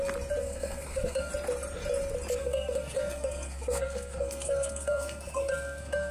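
Bells on grazing sheep clanking irregularly, several strikes a second, as the flock moves and feeds.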